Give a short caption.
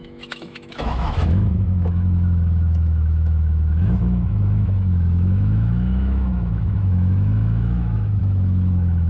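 Rover K-series engine in an MG Midget started on the key.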